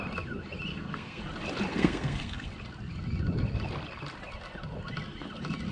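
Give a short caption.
Small waves lapping and slapping against a small boat's fibreglass hull, with wind on the microphone.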